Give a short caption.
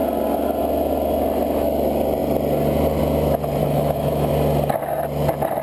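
Engine of a snow-plow vehicle running steadily under load as its blade pushes through deep snow.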